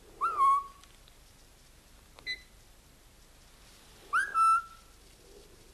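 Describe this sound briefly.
Senegal parrot calling.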